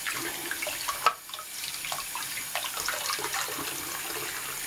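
Tap water from a bathroom faucet running and splashing over a hollow plastic model car body held under the stream, into a sink of soapy water. A single sharp knock about a second in.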